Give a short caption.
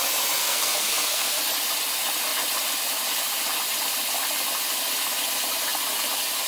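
Kitchen tap running steadily into a stainless steel bowl while salmon roe is swirled and rinsed by hand.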